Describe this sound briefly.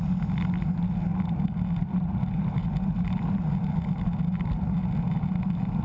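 Steady low rumble of wind and road noise on a bike-mounted action camera while riding along a street.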